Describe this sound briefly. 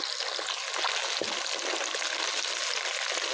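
Fish pieces deep-frying in hot oil in a clay pot: a steady sizzle, with occasional sharp clicks and scrapes from the spatula as the pieces are stirred and lifted.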